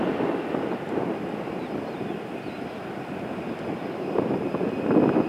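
Boeing 737-800's CFM56-7B jet engines running at taxi power: a steady rumble with a faint high whine, growing louder about four and a half seconds in.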